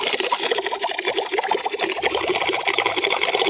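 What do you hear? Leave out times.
Air from a balloon bubbling out under water at the stern of a plastic-bottle boat, a steady rapid bubbling and churning of water in a plastic tub.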